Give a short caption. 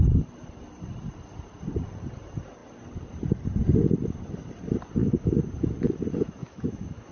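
Wind buffeting the microphone in low rumbling gusts.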